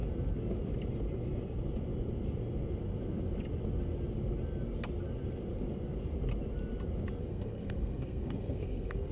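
Steady low road and engine noise inside a car's cabin while driving on slushy, snow-covered streets. From about halfway through, a light ticking comes in at about three ticks a second.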